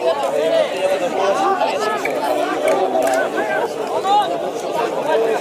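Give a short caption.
Indistinct chatter: several voices talking over one another throughout, with no single clear speaker.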